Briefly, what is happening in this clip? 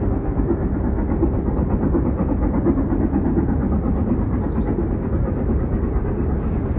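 Distant steam-hauled train approaching, heard as a steady low rumble, with small birds chirping now and then.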